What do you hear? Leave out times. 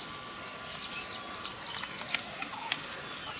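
A steady, high-pitched chorus of buzzing insects, with short bird chirps scattered through it.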